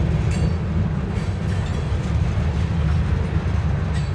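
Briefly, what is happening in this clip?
Norfolk Southern local freight train rolling past: a steady, heavy rumble of wheels on rail.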